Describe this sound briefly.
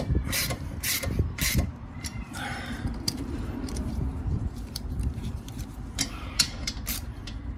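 Ratchet wrench clicking as a bolt in the rotor's threaded removal hole is turned.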